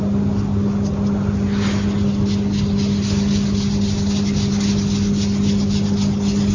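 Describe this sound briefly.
A steady low electrical or motor hum, with faint soft sounds of a ball of dough being pressed and patted in dry flour.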